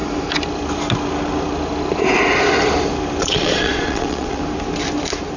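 A person sniffing once, a breathy noise lasting most of a second about two seconds in, over quiet room tone with a steady faint hum and a few small clicks.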